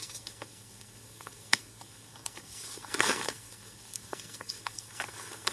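A cat crunching hard dry Greenies treats: faint, scattered crunches, with one louder brief rustle about three seconds in.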